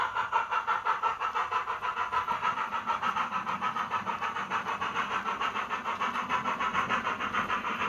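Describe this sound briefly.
Model steam locomotive's DCC sound decoder playing steady, rapid exhaust chuffs through the loco's small speaker as it runs.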